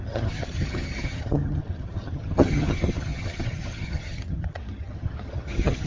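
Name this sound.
mountain bike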